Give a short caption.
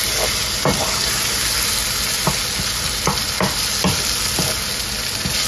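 Onion masala sizzling in a nonstick kadai as a wooden spatula stirs it, with a handful of sharp knocks as the spatula strikes the pan. The masala is fully sautéed.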